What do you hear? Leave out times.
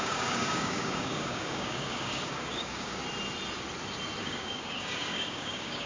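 Diesel engine of a Komatsu PC60-6 excavator running at a steady idle.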